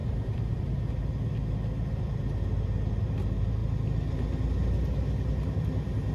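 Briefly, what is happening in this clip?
Peterbilt 389 big-rig diesel engine running at low speed, heard from inside the cab as a steady low rumble.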